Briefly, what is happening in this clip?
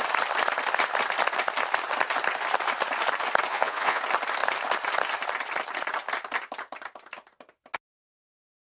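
Korean chive pancake (buchujeon) batter frying in a pan of oil, sizzling steadily with fine crackling.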